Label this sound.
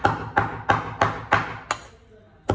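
knife chopping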